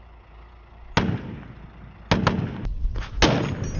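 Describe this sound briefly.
Gunfire.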